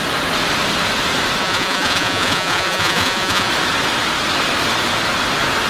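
A steady rushing noise with no pitch or rhythm, strongest in the middle and upper range, holding at one level throughout.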